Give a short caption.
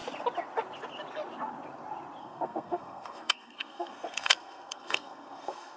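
A small flock of hens clucking with short, scattered calls while pecking at feed on the ground, with sharp ticks from beaks striking the ground.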